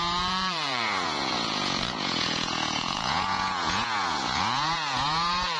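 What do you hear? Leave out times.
A Stihl two-stroke chainsaw cutting into a teak tree trunk, its engine note dipping and climbing back again and again.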